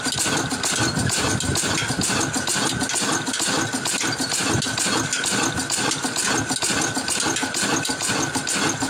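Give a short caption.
Old single-cylinder horizontal diesel engine with large spoked flywheels running steadily at idle, with an even, rapid beat that does not change.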